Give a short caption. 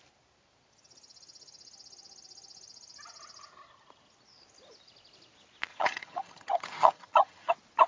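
Wild turkey yelping.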